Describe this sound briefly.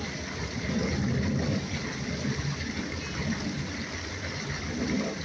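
Steady rushing noise like running water.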